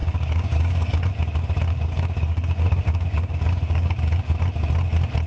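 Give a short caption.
Dragster engine running at a steady low idle as the car rolls slowly, with a constant deep note and no revving.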